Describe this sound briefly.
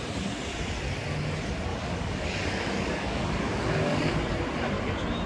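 City street traffic.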